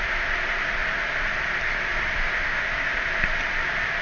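Steady background hiss of the recording, with no distinct events.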